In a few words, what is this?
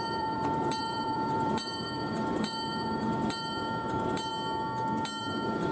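bell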